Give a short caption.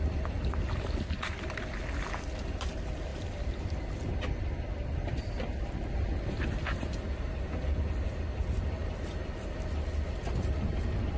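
A car's engine running with a steady low rumble as its tyre rolls over and bursts plastic bags filled with water beads, with scattered sharp pops and cracks and the wet sound of squashed water and beads.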